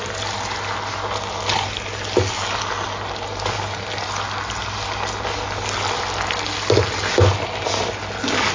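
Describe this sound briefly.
Spaghetti and sauce sizzling in a hot wok as they are stir-fried with wooden chopsticks.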